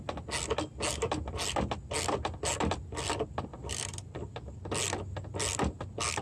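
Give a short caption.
Socket ratchet on an extension clicking in quick, irregular runs while working a Torx mounting bolt at the base of a van's side mirror.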